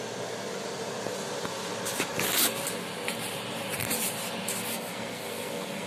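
A steady low hum, with a brief burst of rustling about two and a half seconds in and a single tap a second and a half later, from a hand stroking a cat's fur and handling the phone.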